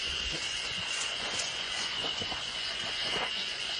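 A steady, high-pitched chorus of insects buzzing in summer woodland, with a few faint scuffing footsteps on a dirt trail.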